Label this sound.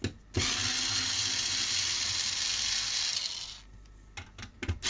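electric screwdriver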